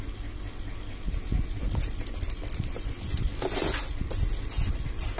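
Hands handling and turning a cardboard model-kit box, with rustling, rubbing and small clicks. A louder rustle comes a little past the middle, over a low rumble.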